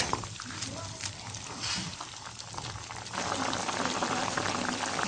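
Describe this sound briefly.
Squid stir-fry in squid-ink sauce cooking in a wok.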